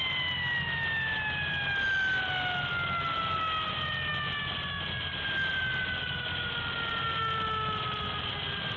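Fire engine siren winding down, its tone sliding slowly and steadily lower in pitch, over the fire truck's engine and road noise.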